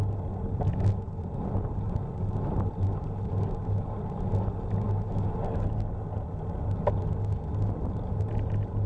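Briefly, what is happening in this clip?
Steady low rumble of wind and road vibration on a forward-facing bicycle camera's microphone during a ride.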